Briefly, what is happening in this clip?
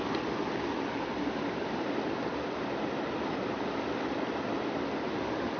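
Steady rush of flowing creek water.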